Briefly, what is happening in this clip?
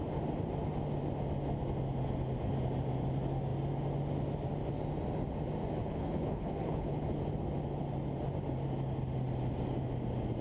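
Motorcycle engine running at a steady cruise under a heavy rush of wind noise.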